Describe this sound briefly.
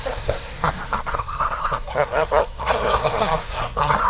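Geese honking, calling again and again in harsh, nasal honks.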